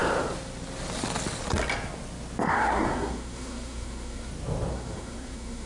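An archer draws a compound bow and holds at full draw: one sharp click about two seconds in, then a breath a moment later.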